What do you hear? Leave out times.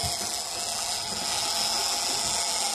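Fishing reel's clicker buzzing steadily as line pays out: a big mako shark running with the bait.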